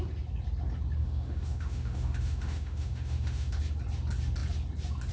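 Trigger spray bottle of Rescue disinfectant spraying, a rapid series of short hissing sprays about four or five a second, over a steady low hum.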